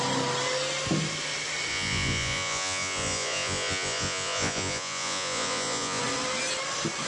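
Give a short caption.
Electric angle grinder with a red abrasive sanding disc running and sanding the bare metal of a pedestal fan's motor housing and blades. The motor's whine wavers and sags slightly as the disc is pressed into the metal, over a steady grinding rasp with a few brief knocks.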